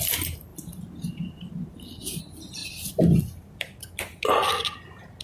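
Close handling noises: short rustles of cloth and a few sharp clicks, the sharpest about four seconds in.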